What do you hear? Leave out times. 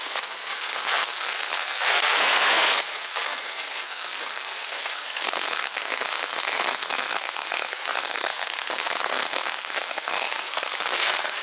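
Steady crackling hiss of rain falling on paving stones.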